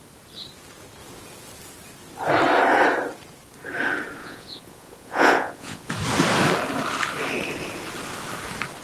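A woman breathing hard in a few loud, rough breaths and gasps, starting about two seconds in, the last one longest; she is frightened, her heart racing.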